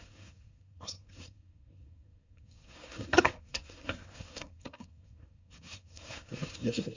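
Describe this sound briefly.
Knocks, clanks and rustling of gloved hands and metal parts as a Getrag manual gearbox is worked into place under a car on a floor jack. The knocks come irregularly.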